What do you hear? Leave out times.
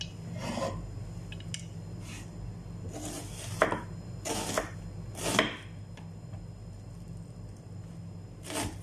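Kitchen knife chopping a red onion on a wooden cutting board.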